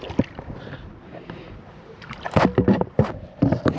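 A hooked small bream splashing at the water's surface: a cluster of loud, irregular splashes starting about halfway through.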